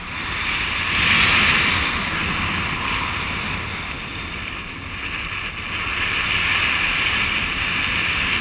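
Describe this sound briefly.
Wind rushing over the microphone of a pilot-worn camera as a paraglider flies.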